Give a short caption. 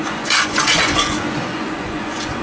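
Handling noise from a ceiling fan being taken apart: the plastic switch housing and a screwdriver clicking and clinking against the fan and the metal bench.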